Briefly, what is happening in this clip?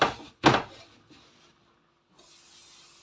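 Soap sponge scrubbing a wire oven rack hard to get the grime off.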